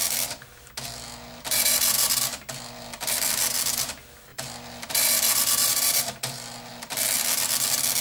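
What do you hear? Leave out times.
Arc welding.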